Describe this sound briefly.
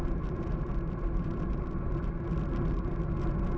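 Wind and road noise picked up by a bike-mounted camera on a road bike riding at speed on asphalt: a steady rumble with a constant hum and no pauses.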